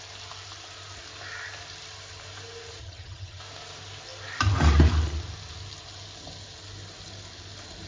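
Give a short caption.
Spatula scooping cooked vegetables out of a non-stick wok and onto a plate.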